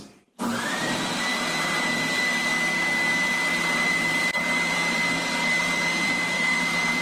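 Triton oscillating spindle sander starts about half a second in and runs steadily. Its motor whine rises over about half a second, then holds one steady pitch.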